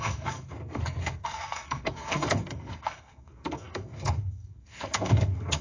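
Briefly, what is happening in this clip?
Hand ratchet on a long socket extension clicking in repeated back-and-forth strokes, about six runs, as bolts are run down on a boat jet drive's mounting plate.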